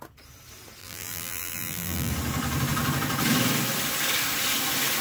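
Cordless drill spinning a hole saw in reverse against the fiberglass deck, scoring the surface before cutting forward. A steady grinding hiss over the motor's hum, starting about a second in and building up over the next second.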